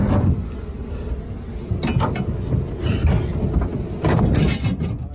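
Scraping and rustling with several sharp knocks, close to the microphone, as a sheet-metal air handler and its flex duct are shifted and lifted into place. The loudest knocks come in the second half.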